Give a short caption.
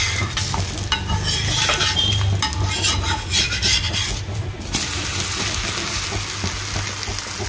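Butter sizzling on a hot tawa under a naan, with a metal spatula scraping and pressing over it in quick strokes.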